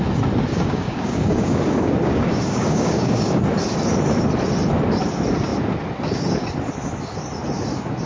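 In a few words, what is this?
diesel locomotive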